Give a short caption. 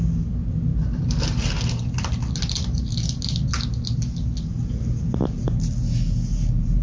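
Striped skunks crunching and chewing small pellets of dry food off a concrete patio: irregular runs of small crisp crunches and clicks over a low steady rumble.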